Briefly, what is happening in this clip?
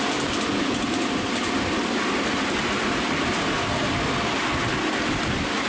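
Ride-on miniature railway train hauled by a miniature Class 43 HST locomotive, running steadily along the track and heard from a passenger car: a continuous rumble and rattle of wheels on rail.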